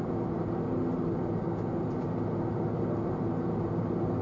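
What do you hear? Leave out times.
Cabin noise aboard a Boeing 747-400 taxiing on the ground: the General Electric CF6-80C2 turbofans run at taxi idle under a steady low hum and rumble, with an even hiss over it.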